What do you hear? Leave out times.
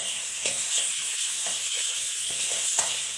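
Chopped meat with chillies sizzling in a nonstick wok as it is stir-fried, with scattered scrapes and taps of a metal spatula against the pan.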